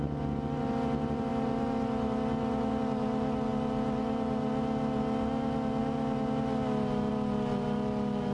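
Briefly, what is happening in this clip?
DJI Phantom 2 quadcopter's brushless motors and propellers humming steadily, heard through the camera on the drone itself.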